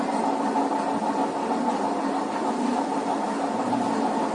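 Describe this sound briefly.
Steady background hum and hiss of the room.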